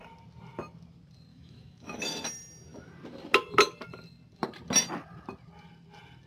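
Metal parts of a motorcycle's speedometer drive being fitted by hand into the front wheel hub: a short scraping rustle, then a few sharp metallic clinks.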